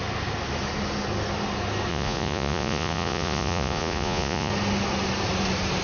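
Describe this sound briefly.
Caterpillar 3116 turbo diesel of a homemade F-250 monster truck driving under load and getting louder as it nears.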